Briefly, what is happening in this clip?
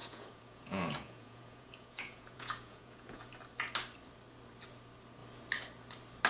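Snow crab leg shells being cracked and snapped apart by hand: a string of short, sharp, irregular cracks and clicks.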